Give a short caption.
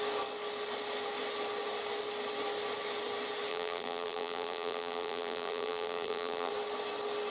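Milling machine spindle running steadily at speed, turning a spotting drill over an aluminium block: a constant motor hum with a high whine over an even mechanical noise.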